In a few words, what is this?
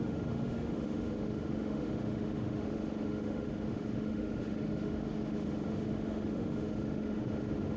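hum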